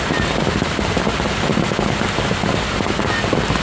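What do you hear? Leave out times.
Steady rain falling on forest foliage and ground, with a dense crackle of individual drops striking close by.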